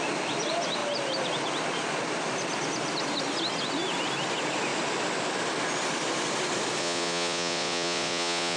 Walking Holme Phasing
Panning a parabolic mic over the reservoir and outflow.
Holme, Kirklees, UK, April 2011